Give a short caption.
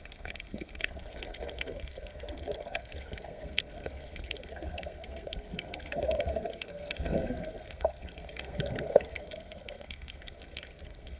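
Underwater sound picked up by a camera while snorkeling over a reef: water sloshing and bubbling against the housing.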